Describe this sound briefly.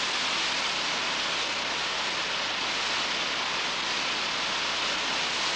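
Waterfall rushing.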